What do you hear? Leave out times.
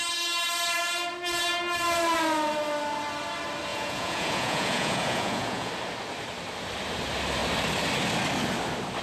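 Indian express trains running through a station at speed, the coaches rushing past with a rhythmic clatter of wheels over rail joints.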